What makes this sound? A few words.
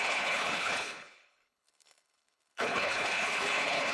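starter motor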